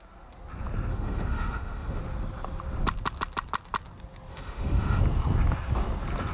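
An airsoft rifle fires a short full-auto burst of about six shots, roughly seven a second, about two and a half seconds in. Around it are low thudding and rustling from a player moving on foot.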